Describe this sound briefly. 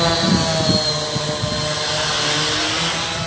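Tricopter's three electric motors and propellers buzzing in flight, the pitch wavering with throttle changes as it climbs away.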